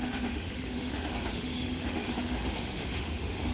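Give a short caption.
Mixed freight train passing, a steady loud noise of steel wheels running on the rails.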